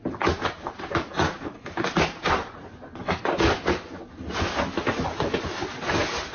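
Paper gift bag being handled and opened, with crackling paper rustles, then a steady crinkle of tissue paper being pulled out from about halfway in.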